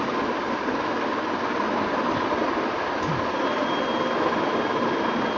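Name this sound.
background noise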